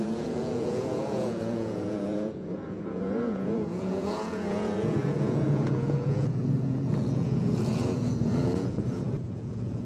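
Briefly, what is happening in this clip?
Wingless sprint car engines racing on a dirt oval, their pitch rising and falling over and over as the cars go through the turns and down the straights.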